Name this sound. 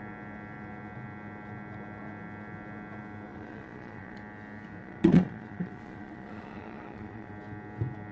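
hot air station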